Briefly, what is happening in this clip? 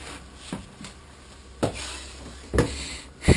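Irregular dull thumps and knocks of someone moving through a dark house, about seven in all.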